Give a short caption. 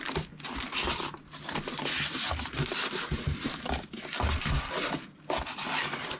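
Hands folding a strip of corrugated cardboard around a book sealed in a plastic bag: cardboard scraping and creasing and the plastic bag crinkling, in irregular rustles with a few sharp clicks.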